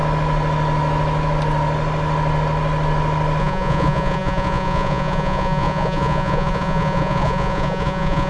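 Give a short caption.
Case IH 8940 tractor's diesel engine running steadily under load, heard from inside the cab as it pulls a loaded grain cart.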